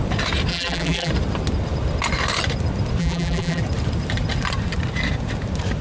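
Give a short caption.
Campfire crackling with sharp pops, over a steady low rumble, while metal cooking gear at a portable gas stove is handled with short clinks and scrapes.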